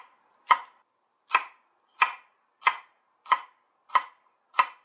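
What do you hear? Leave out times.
Kitchen knife cutting pineapple on a wooden cutting board.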